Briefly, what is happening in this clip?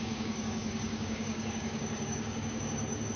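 Sliding table panel saw running.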